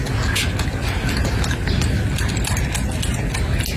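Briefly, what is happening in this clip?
Golden snub-nosed monkey chewing fruit.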